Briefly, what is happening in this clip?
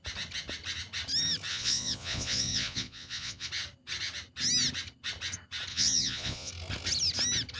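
Bird-lure recording of small garden birds calling together: olive-backed sunbird, common iora, bar-winged prinia and sooty-headed bulbul. Dense, rapid, high chirping and twittering that never lets up.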